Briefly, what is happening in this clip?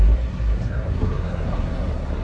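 Jeep driving on a dirt trail: a steady low rumble of engine and tyres.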